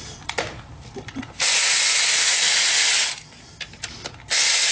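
Cordless power ratchet running twice, each run steady and about a second and a half long, spinning out the two lower bolts of a Harley Milwaukee-Eight transmission outer cover. Light clicks of the socket being fitted onto the bolt come before the first run.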